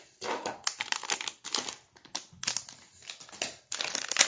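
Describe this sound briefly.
Silver metallized anti-static bag crinkling and rustling in the hands as it is opened and handled, in irregular bursts with short pauses.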